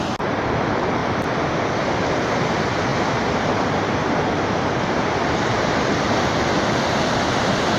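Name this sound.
river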